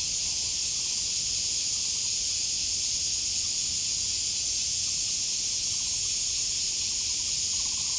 羊稠坑 Yangchoukeng, Luzhu Dist. - For high - speed rail track
For high - speed rail track, Cicada and birds sound, Dog, Chicken cry, The train runs through
Zoom H2n MS+XY